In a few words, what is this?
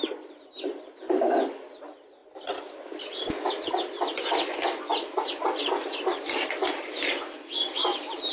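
mortar and pestle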